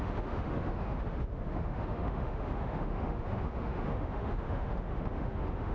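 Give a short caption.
Steady wind buffeting a moving action camera's microphone, a loud, even rushing and rumble with no engine note standing out.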